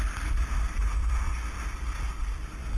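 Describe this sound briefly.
Wind buffeting a helmet camera's microphone while skiing.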